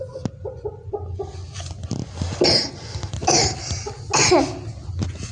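Ayam Cemani chickens clucking softly, then three loud, harsh, cough-like bursts in quick succession, the last falling in pitch.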